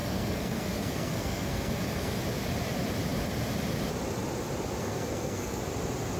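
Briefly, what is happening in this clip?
Steady rush of floodwater spilling over the surplus weir of a full lake tank and churning in whitewater below.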